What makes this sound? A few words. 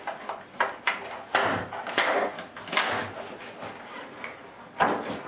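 plastic packaging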